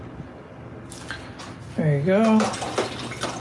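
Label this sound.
voice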